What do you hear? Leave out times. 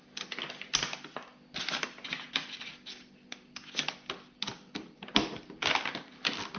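Irregular clicking and knocking of metal parts as a Peugeot/Citroën HDi 136 starter motor is handled and worked on by hand on a sheet of paper.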